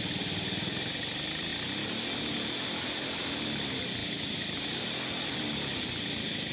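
A vehicle engine running steadily at idle, loud, with a rapid even firing beat and a steady high hiss over it. Its pitch wavers slightly midway.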